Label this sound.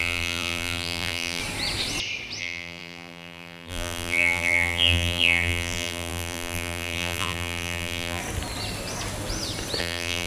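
bird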